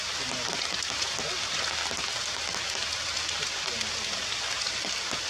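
Rain falling steadily, a constant hiss with many irregular sharp ticks of single drops striking close by.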